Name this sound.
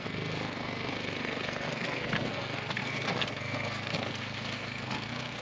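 ATV engine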